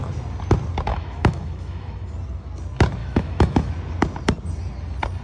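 Aerial fireworks shells bursting in a display: a quick, irregular run of about fifteen sharp bangs and cracks, some close together, over a steady low rumble.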